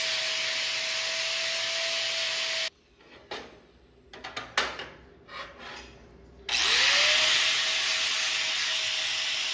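Handheld angle grinder grinding a steel plate, a steady whine over a loud hiss. It stops about a quarter of the way in, a few knocks and clatters of handling follow, then a little past halfway the grinder spins up with a rising whine and grinds on steadily.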